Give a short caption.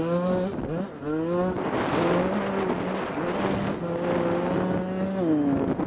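125cc dirt bike engine revving hard through the gears: its pitch climbs quickly and drops back at each shift, over and over, with a few longer held stretches.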